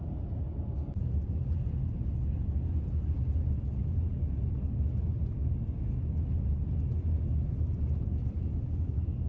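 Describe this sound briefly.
Tour coach cabin noise while driving: a steady low rumble of engine and road noise heard from inside the bus.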